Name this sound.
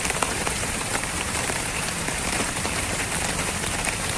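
rain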